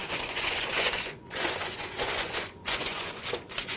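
Aluminium foil crinkling in irregular rustling stretches as it is pressed over a baking dish.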